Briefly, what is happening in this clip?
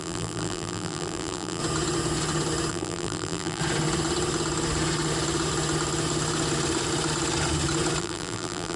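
Wood lathe running steadily with a cherry-burl blank spinning on it, its motor humming, while a gouge cuts the wood with a scraping hiss.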